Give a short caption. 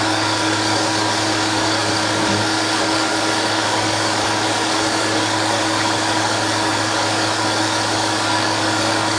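Steady whir of a film projector's motor and cooling fan running, with a constant low hum and a steady tone beneath it.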